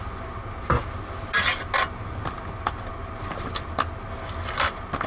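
Small hard objects being handled: a scattering of light clicks and clinks, about seven in all, the sharpest about one and a half seconds in.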